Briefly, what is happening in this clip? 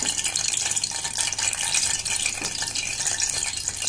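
Hot oil sizzling in a steel pot around an Indian bay leaf (tej patta) frying in it, a steady hiss.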